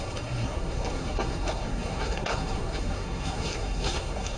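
Cardstock being handled and folded by hand: faint paper rustling with a few light taps, the sharpest about two and a half seconds in.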